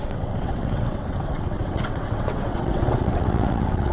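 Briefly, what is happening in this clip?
Motorcycle engine running under way, with heavy wind blast rumbling over the microphone.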